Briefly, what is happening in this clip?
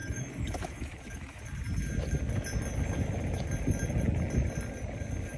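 Mountain bike ridden fast down a rough dirt single-track: knobby tyres rolling on loose dirt and the bike rattling and clattering over bumps, with a steady rush of riding noise underneath.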